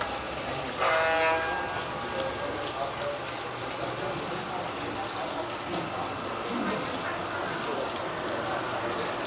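Model diesel locomotive's horn sounds once, a short chord-like blast lasting under a second about half a second in, then a steady running noise as the model train comes along the track.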